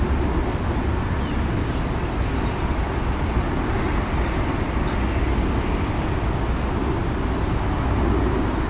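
Outdoor ambience over water: a steady low rumble, with a few faint, short bird chirps scattered through it.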